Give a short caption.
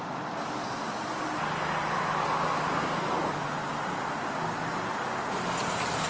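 Slow-moving cars passing close by.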